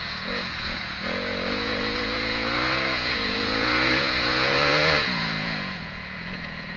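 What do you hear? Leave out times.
Motocross bike engine heard from on the bike, revving up and dropping back again and again as the rider accelerates, changes gear and rolls off between turns.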